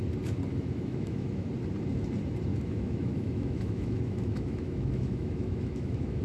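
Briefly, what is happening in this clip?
Jet airliner cabin noise while taxiing: a steady low rumble from the engines and the rolling aircraft, with a faint steady hum running through it.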